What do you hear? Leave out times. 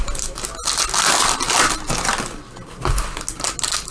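2019 Panini Prizm Basketball retail card pack wrappers being torn open and crinkled, in irregular bursts with short pauses between them.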